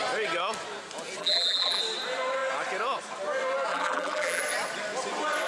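Coaches and spectators shouting and calling out indistinctly in a gym during a wrestling bout, with a couple of thuds about half a second in and a short high-pitched tone shortly after.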